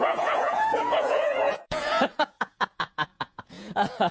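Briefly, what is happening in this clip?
A dog whining and yelping.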